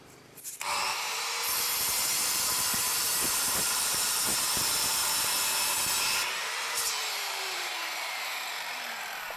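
Sliding compound mitre saw spinning up about half a second in and cutting through a wooden board for about five seconds. It then winds down with a falling whine.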